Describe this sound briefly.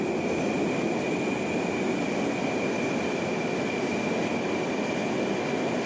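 Moscow metro 81-765 "Moskva" train pulling into the platform and slowing to a stop: a loud steady rumble with a high wheel squeal throughout and a slowly falling motor whine.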